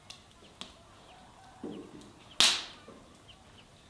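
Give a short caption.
Sparse clicks and knocks of clay pots being set down on and slid across wooden shelving.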